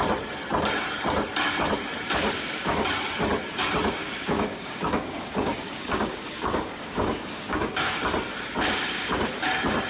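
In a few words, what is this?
punching press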